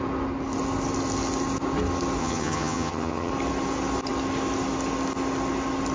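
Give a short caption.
Kamote cheese rolls deep-frying in hot oil: a steady sizzle of bubbling oil, with a steady low hum underneath.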